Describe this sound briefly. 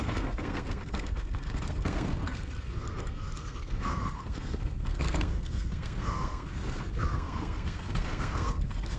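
Mountain bike descending a loose, dusty trail at race pace: constant wind rush on the mic over tyres skidding and crunching on dirt, with the frame and parts rattling and knocking over ruts and rocks. In the later half there are several brief high chirps.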